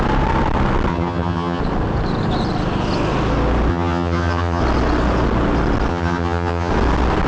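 Go-kart engine running loud at racing speed, its note slowly climbing and falling.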